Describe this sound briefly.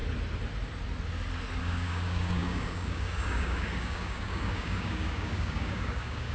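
Street traffic.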